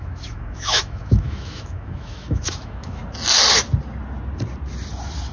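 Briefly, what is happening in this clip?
Masking tape being pulled off the roll and pressed down along the edge of a canvas patch.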